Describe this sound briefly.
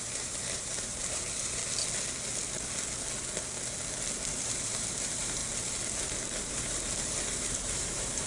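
Lobster tails and vegetables sizzling on a wire grill grate over a charcoal fire, a steady hiss with scattered crackles and pops.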